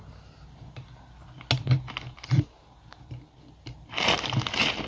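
Steel tire spoons being levered between a soapy motorcycle tire bead and the rim: a few clicks and knocks about two seconds in, then a stretch of crunching and rustling near the end.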